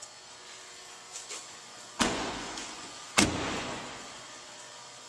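Doors of a 2008 Ford F-150 crew cab slammed shut twice, about a second apart, each slam trailing off briefly.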